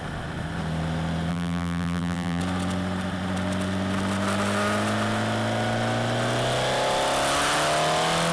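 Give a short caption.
Motorcycle engine heard from on board at speed over steady wind rush.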